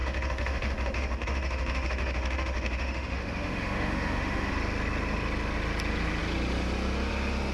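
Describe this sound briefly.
Road noise and engine hum heard from inside a vehicle driving on the highway.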